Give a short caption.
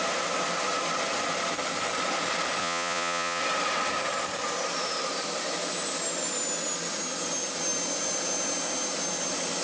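JetCat P-160 model jet turbine running with a steady rush and high whine.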